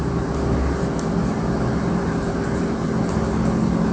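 Steady low mechanical hum with a few faint steady tones in it. Faint, light strokes of a marker on a whiteboard are scattered over it.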